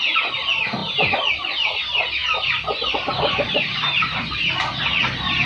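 A flock of chickens clucking and cheeping without a break, many short falling calls overlapping one another.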